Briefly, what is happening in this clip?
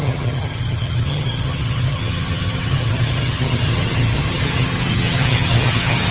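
Urban street traffic.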